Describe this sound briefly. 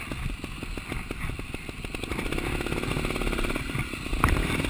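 Trials motorcycle engine running at low revs.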